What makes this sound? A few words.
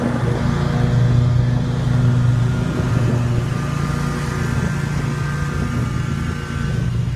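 engine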